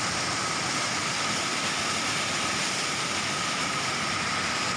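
A river in flood after heavy rain, its muddy water churning fast over a weir: a loud, steady rushing of white water.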